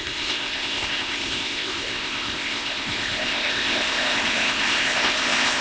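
Pieces of meat sizzling in hot oil in a kazan, the sizzle growing louder from about halfway through as more meat is laid in.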